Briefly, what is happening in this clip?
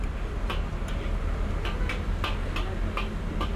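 Metal spoon clicking and scraping against a ceramic plate of fried rice, in irregular light clicks, over a steady low hum.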